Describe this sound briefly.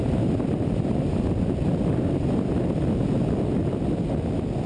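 Heavy wind rush buffeting the microphone of a 2012 Kawasaki Ninja 250R motorcycle at highway speed, with the bike's running noise under it.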